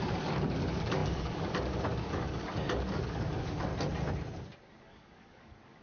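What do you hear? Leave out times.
Narrow-gauge steam locomotive heard from its own footplate on the move: a dense mechanical clatter of quick clicks over a low rumble.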